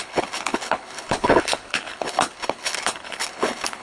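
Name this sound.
finger tapping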